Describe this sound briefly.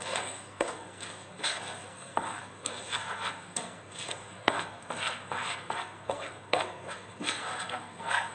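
Wooden spatula stirring and scraping thick rava kesari around a non-stick kadai, as sugar is worked into the cooked semolina.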